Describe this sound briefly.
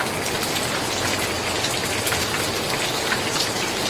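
Steady rain pattering on forest foliage, a dense hiss of many small drops with a few sharper ticks.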